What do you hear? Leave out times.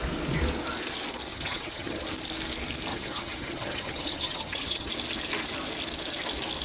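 Bacon frying in a skillet: a steady hiss of sizzling fat.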